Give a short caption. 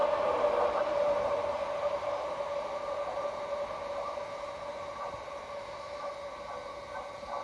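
Train of empty Hoki 800 hopper wagons hauled by an ED75 electric locomotive rolling away on the rails.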